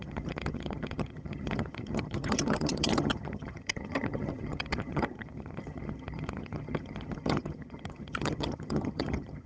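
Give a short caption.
Mountain bike being ridden over rough ground: wind buffeting the microphone over a steady tyre rumble, with frequent small rattles and knocks throughout.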